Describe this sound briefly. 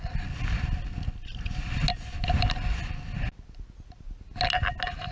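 Handling noise: jacket fabric rustling and small knocks and clicks of gear being handled on the ice.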